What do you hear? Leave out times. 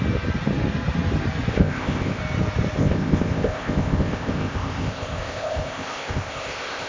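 Scania heavy truck driving slowly past with its diesel engine running.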